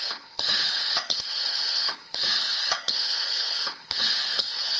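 Pneumatic air cylinder of a .22 LR brass derimming press cycling about once a second, worked by a pushbutton valve switch: each stroke is a burst of hissing compressed air, with a sharp click where the bursts start and stop.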